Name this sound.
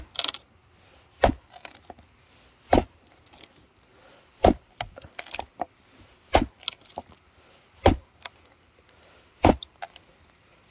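machete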